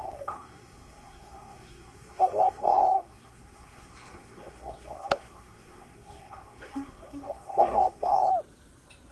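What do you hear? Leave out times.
Female spotted dove cooing.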